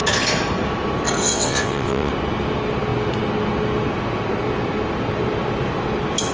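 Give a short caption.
Metal clinks and taps as a gas welding torch and a hand tool are handled against each other and the bench.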